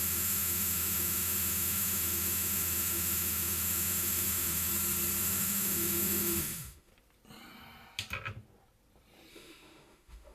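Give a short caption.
Dremel rotary tool running steadily at constant speed while polishing small protractor parts.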